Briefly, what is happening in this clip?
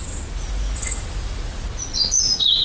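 Small birds singing in woodland.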